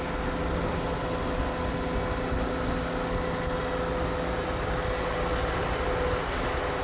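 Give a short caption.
Construction-site machinery running with a steady, even drone, broken by three short, sharp metallic clanks.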